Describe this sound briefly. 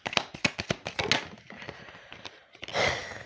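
A deck of oracle cards being shuffled by hand.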